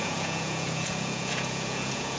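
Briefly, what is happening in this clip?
Steady hum of factory machinery.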